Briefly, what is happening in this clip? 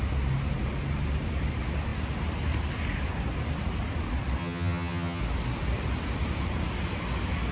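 Steady road traffic on a wet multi-lane avenue: cars passing with continuous road noise.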